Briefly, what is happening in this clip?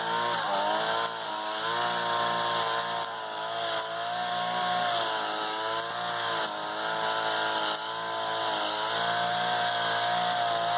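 Einhell GE-BC 43 AS two-stroke petrol brushcutter running at high speed as its nylon line cuts grass, the engine pitch wavering up and down.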